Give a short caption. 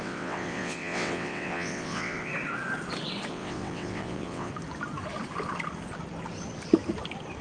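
Shallow forest stream trickling steadily while birds call with scattered chirps.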